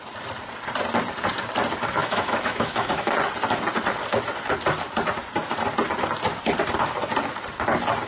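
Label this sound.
cat scratching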